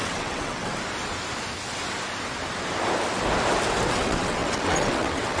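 Heavy rain pouring down with gusting wind in a thunderstorm, a steady rush of noise that swells about two and a half seconds in.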